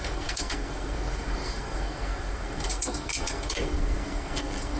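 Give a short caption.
Irregular sharp metal clinks and taps of a spanner working a hose coupling on the tanker's metal outlet fittings as the discharge hose is tightened on, over a steady low hum.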